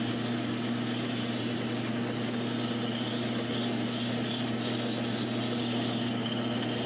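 Drill press running, spinning a wooden dowel in its chuck while 100-grit sandpaper is pressed against it by hand: a steady motor hum under a sanding hiss.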